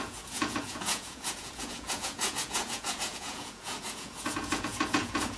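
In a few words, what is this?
paintbrush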